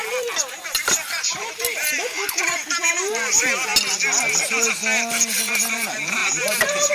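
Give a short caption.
Several people talking over one another, with spoons and lids clinking against metal pots and plates as food is served.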